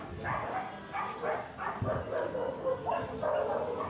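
A dog barking over and over in quick, even barks, about three a second.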